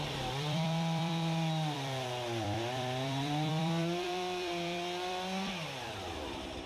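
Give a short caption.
Two-stroke chainsaw bucking logs into firewood lengths.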